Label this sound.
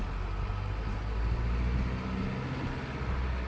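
truck engine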